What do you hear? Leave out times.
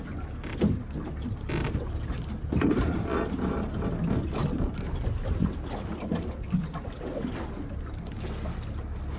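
Wind buffeting the microphone over steady water noise on a small open boat, with scattered sharp knocks and clatters against the boat.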